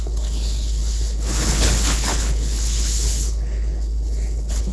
Sound effects > Objects / House appliances
Sweeping with a broom.